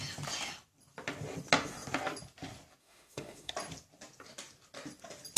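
Plastic toy packaging crinkling and rustling as it is handled, in short irregular crackles, with a sharp click near the end.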